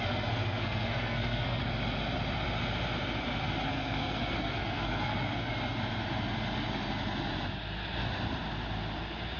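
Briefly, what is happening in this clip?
Diesel engine of a tractor-mounted Standard TSC-513 combine harvester running steadily under load as the machine drives through deep mud.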